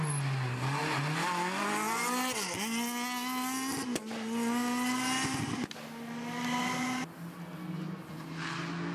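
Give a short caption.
Rally car engine running hard, its pitch dipping and climbing in steps as the driver lifts off and changes gear.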